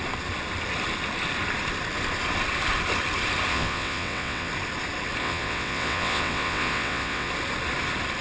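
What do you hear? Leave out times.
Rushing whitewater of a river rapid around a kayak, a steady wash of water noise with occasional splashes from paddle strokes.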